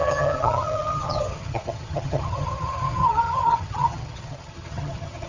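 Chickens calling faintly: a long drawn-out call of about two seconds, then a shorter wavering call about two seconds in.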